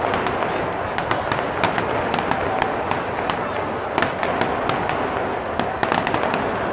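Aerial fireworks bursting in a rapid barrage: continuous noise of overlapping bursts with many sharp cracks, several a second.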